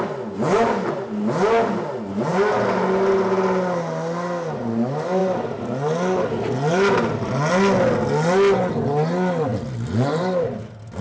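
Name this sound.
car engine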